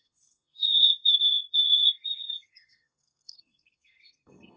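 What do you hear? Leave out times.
Black-capped chickadee calling.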